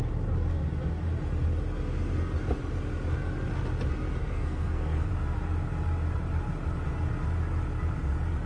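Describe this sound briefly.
2001 Dodge Ram 2500's 5.9-litre Cummins inline-six turbo diesel running steadily at low speed, a low rumble heard from inside the cab.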